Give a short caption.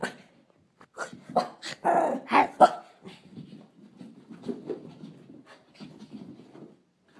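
Chocolate miniature pinscher barking and growling in irregular bursts while playing wildly.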